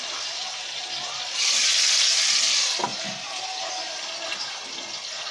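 Chicken breast pieces frying slowly in oil in a covered pan over low heat: a soft, steady sizzle. About one and a half seconds in there is a louder burst of hiss lasting about a second, followed by a light tap.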